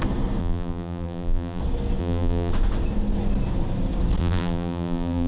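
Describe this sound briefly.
Engine of a Mercedes-Benz Citaro G articulated city bus running while the bus stands still, heard from behind.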